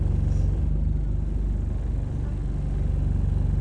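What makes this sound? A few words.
bus engine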